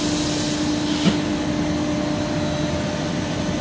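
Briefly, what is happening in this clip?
Francis Shaw K1 Intermix rubber mixer running its automatic mixing cycle on a dry test run: a steady electric drive hum with a constant tone.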